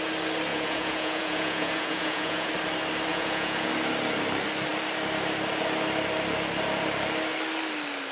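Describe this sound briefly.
Electric jigsaw running steadily as its blade cuts through clear acrylic sheet.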